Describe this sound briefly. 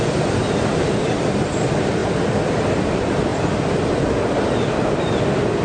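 Train rolling past: a steady rumble of wheels on the rails.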